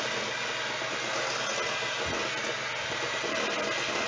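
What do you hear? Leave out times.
Electric hand mixer running steadily, its beaters churning a thick mash of sweet potato in a stainless steel bowl.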